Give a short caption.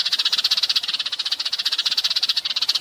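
A flock of sparrows chirping and chattering continuously and densely.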